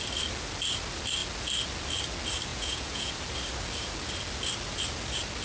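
Safety razor scraping through beard stubble in short, quick strokes, about three a second: a faint, dry, crisp ticking.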